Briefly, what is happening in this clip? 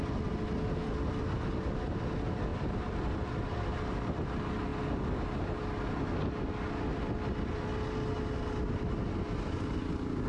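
Kawasaki KLR 650 single-cylinder engine running steadily at road cruising speed, with wind noise on the microphone.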